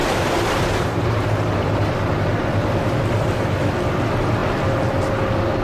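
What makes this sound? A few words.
wind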